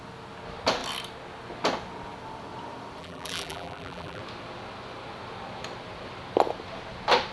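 Metal tools and pins clinking and knocking against a scooter's engine hanger as a bushing tool is set up: about six sharp, separate clinks at uneven intervals, the loudest pair a little before the end.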